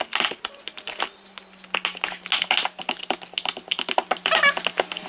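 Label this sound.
slime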